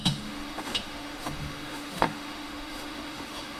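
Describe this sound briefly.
Scattered sharp knocks and clicks as a heat-shield template is handled and pressed into place against the tractor's panels beside the pedals, over a steady low hum.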